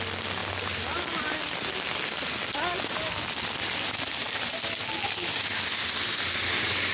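Steady rain falling on wet pavement and the street, a continuous hiss that grows louder and brighter about six seconds in.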